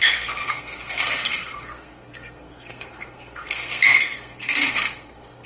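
Ice clinking and rattling inside a metal cocktail shaker as a gimlet is strained out into martini glasses. It comes in two bursts: a sharp clink just after the start and another about three and a half seconds in, each followed by a short rattle.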